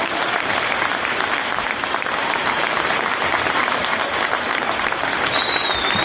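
Crowd applauding, many hands clapping steadily. A thin, steady high tone joins near the end.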